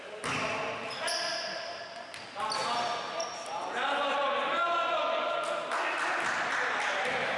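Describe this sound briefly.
Basketball being dribbled on a wooden gym floor with players' footfalls, many sharp impacts through the whole stretch, mixed with players' voices calling out, echoing in a large hall.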